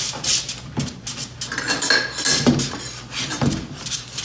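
Metal spoon scraping and clinking against a stainless steel skillet while stirring a butter pan sauce, with a few louder ringing clinks about two seconds in.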